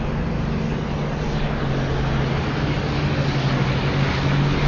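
A motor's steady low drone, with a rushing noise that swells toward the end.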